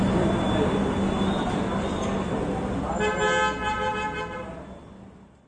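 A horn honks for about a second, about two and a half seconds in, over steady background noise with a low hum. The sound fades out at the end.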